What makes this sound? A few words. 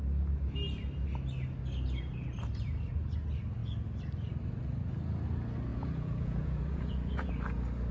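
bird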